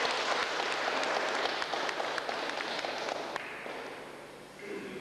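Audience applauding, a dense patter of clapping that dies away over the last couple of seconds.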